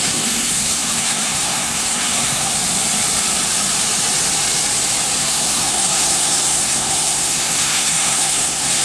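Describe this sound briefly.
SX-12 hard-surface spinner tool cleaning tile, with its water jets at 400 PSI and vacuum recovery.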